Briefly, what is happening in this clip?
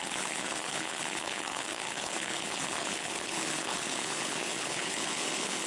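High-voltage spark arcs from a homemade 20-stage Cockcroft-Walton multiplier fed by a ZVS flyback driver, crackling and buzzing loudly and without a break.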